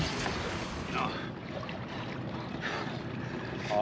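Water sloshing and lapping around a man in the water beside a small boat's hull, with wind on the microphone and faint voices.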